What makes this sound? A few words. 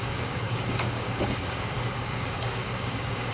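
pan lid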